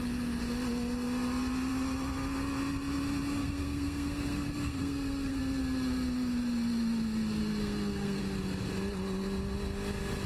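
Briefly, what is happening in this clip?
A 2002 Suzuki GSX-R 600's inline-four engine runs at a steady cruise.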